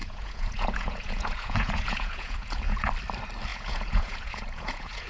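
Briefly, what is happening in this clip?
Sea water sloshing and splashing around a camera held at the surface in a light chop, with sharp wave slaps at irregular moments.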